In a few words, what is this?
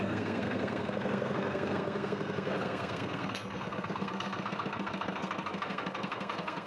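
dumper engine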